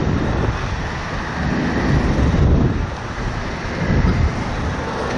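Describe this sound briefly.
Wind rushing over the microphone of a camera mounted on a swinging, bouncing Slingshot reverse-bungee ride capsule.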